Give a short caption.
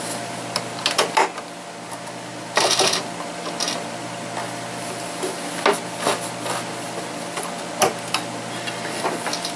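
Hands handling knit fabric and small hard parts.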